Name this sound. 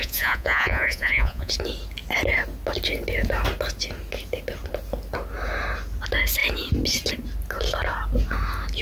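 whispering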